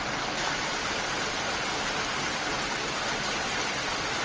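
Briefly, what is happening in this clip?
Steady rain falling, an even hiss without breaks or single standout drops.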